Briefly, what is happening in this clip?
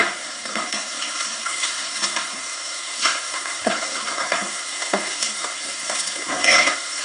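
Kitchen utensils and cookware being handled on a counter.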